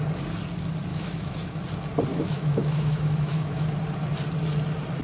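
Beef masala frying in a pan over a medium flame, a faint steady sizzle as the gravy dries off, stirred with a spatula that knocks lightly against the pan a few times. A steady low hum runs underneath.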